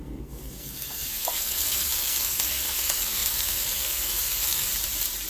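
Food frying, a steady sizzle that swells about half a second in and eases off near the end.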